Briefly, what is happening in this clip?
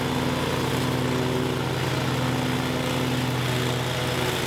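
Husqvarna V554 stand-on zero-turn mower's engine running; its pitch dips and recovers several times, with a few sharp clicks.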